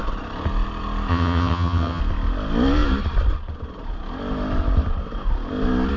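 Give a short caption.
Husqvarna TE 300i two-stroke dirt bike engine revving up and down repeatedly under load as it climbs a rocky hill, its pitch rising and falling several times over a heavy low rumble.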